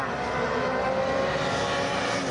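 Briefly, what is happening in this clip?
Rally car engine revving hard as it accelerates.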